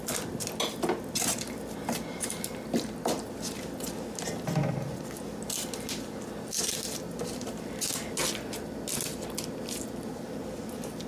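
Raw chicken wings being turned over by hand on a paper sheet: faint, scattered soft taps, rustles and wet squishes of skin and paper.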